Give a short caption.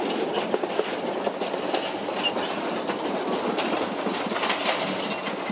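2 ft gauge narrow gauge train running slowly along the track, heard from on board: a steady rumble of wheels on rail with scattered clicks and knocks.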